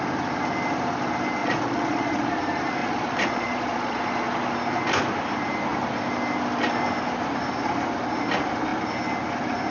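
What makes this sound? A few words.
crossing bell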